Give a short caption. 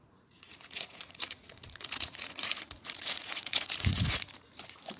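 Plastic accessory bag crinkling and rustling as it is handled while a phone box is unpacked.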